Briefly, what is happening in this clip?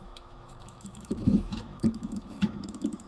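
Irregular small clicks and taps of metal clock parts as a wind-up alarm clock movement is handled and its mainspring fitted.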